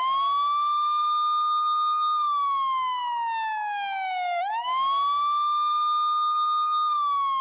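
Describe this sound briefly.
Police siren sounding a continuous wail.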